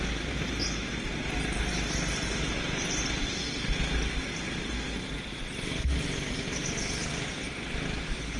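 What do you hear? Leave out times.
Go-kart engines running and tyres rolling on the track, heard from onboard a kart lapping at speed, with short high squeaks now and then and a few sudden knocks.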